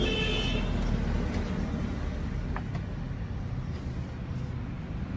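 Road traffic noise, with a vehicle horn sounding briefly near the start.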